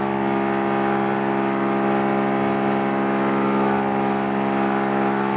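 Steady, loud machine hum made of many held tones over a noisy rush, heard in a reverberation chamber.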